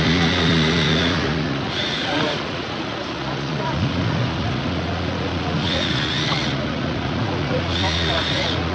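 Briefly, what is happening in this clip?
Modified off-road Land Rover's engine revving up and down in repeated surges as it climbs a steep rocky mound.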